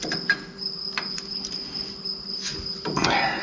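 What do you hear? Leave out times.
Crickets chirring steadily in a high tone, with a few faint sharp clicks of a line wrench working a hydraulic line fitting.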